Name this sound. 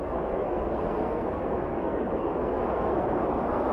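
campfire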